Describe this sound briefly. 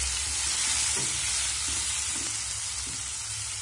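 Chopped tomatoes and green chillies frying with onions in hot oil in a non-stick kadhai, sizzling steadily while a slotted spatula stirs and scrapes them around the pan in repeated short strokes: the tomato-chilli masala for a dal tadka cooking down.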